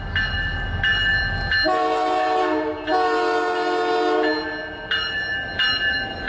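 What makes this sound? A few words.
train horn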